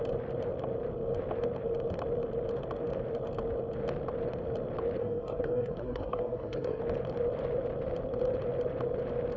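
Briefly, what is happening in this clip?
Bicycle rolling along a paved path, heard from a bike-mounted camera: a steady hum with hiss and faint rattling ticks from the ride.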